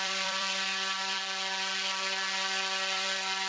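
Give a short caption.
T-Motor U13 100kV brushless motor driving a 29x9.5-inch three-blade carbon propeller at full throttle: a loud, steady hum with a rush of air, its pitch unchanging.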